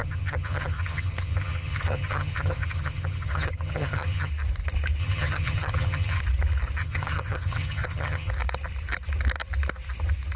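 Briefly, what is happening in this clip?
Wind buffeting a GoPro's microphone on a windsurf board planing at speed, a heavy low rush under constant splashing and hissing as the hull slaps through choppy water.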